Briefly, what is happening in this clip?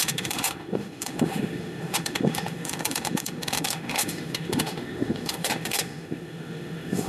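Irregular sharp clicks and light metallic clinks from small tools and parts being handled during a hands-on repair, over a steady low hum.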